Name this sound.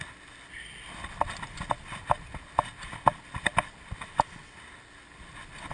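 water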